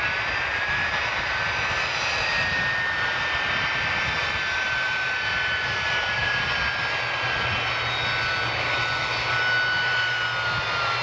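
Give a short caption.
Boeing 747-200 freighter's four jet engines running at high power as it rolls down the runway on its takeoff run: continuous jet noise with a high whine.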